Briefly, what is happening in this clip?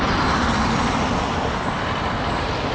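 Road traffic: several cars passing one after another, engine and tyre noise swelling and fading.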